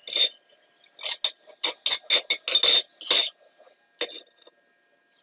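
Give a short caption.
A metal spatula scraping and knocking against a stone mortar as ground spice paste is scooped out.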